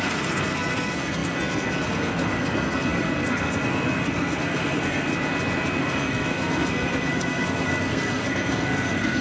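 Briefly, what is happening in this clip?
Norfolk Southern diesel locomotive leading a freight train of covered hopper cars past at speed: the engine runs and the cars roll over the rails in a steady, loud rumble.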